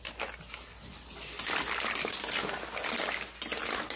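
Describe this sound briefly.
Kitchen clatter: cookware and utensils knocking and scraping in quick, irregular bursts, with some rustling.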